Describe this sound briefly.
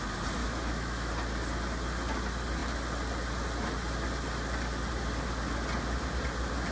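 A truck-mounted concrete mixer pump running: a loud, steady engine drone with machinery noise over it.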